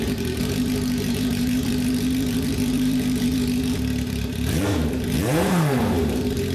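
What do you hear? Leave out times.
A 1974 Honda CB750K's air-cooled inline-four fires up through an open 4-into-1 header with no muffler and runs loud and raspy at idle.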